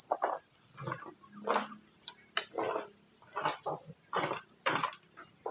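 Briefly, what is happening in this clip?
Steady high-pitched insect chorus, with irregular thuds of oil palm fruit bunches being thrown up onto a truck's load.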